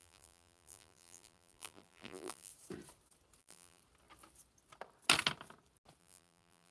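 Light jangling clinks and rustling from someone walking a dirt path with a phone in hand, coming irregularly, with a louder rustle about five seconds in.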